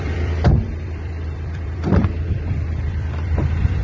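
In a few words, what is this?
thump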